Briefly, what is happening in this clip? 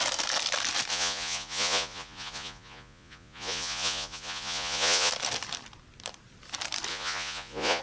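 Clear plastic parts bag crinkling in long stretches as it is handled and opened.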